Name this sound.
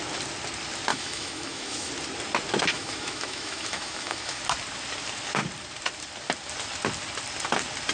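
taps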